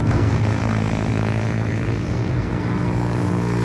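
Motorcycle engines running steadily: a continuous loud hum made of several steady pitches, from the race bikes circulating on the track.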